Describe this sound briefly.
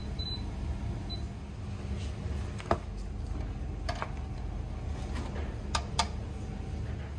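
Kitchen room tone.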